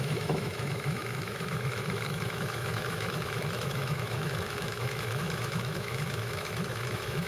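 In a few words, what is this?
outboard motor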